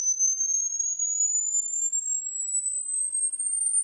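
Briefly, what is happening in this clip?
Sine-wave test sweep played through a Nakamichi 700 II cassette deck: a single pure tone gliding steadily upward from a high whistle to a very high pitch, its loudness wavering slightly as it climbs. It is a frequency-response check of the deck.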